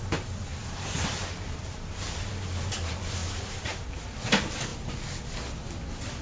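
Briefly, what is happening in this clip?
Clicks and knocks of switches, levers and fittings being worked in an ICM electric train's driver's cab, over a steady low hum.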